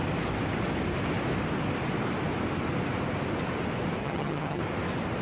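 Steady harbor ambience of sea water and wind: an even, unbroken hiss with no distinct events.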